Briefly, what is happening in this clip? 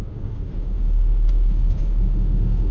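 Steady low rumble of a car driving along the road, heard from inside the cabin, with a few faint clicks.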